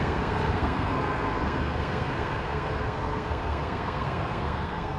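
A State Railway of Thailand diesel railcar running as it moves slowly along a station track: a steady engine hum with faint steady tones, slowly getting quieter.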